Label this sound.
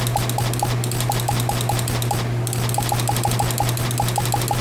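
computer mouse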